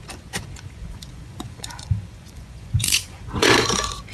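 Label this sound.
knife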